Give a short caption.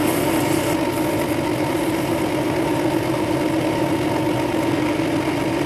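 Pillar drill motor running steadily, spinning a brass-and-dark-wood ring on a mandrel while 400-grit sandpaper is held against it, with a faint sanding hiss.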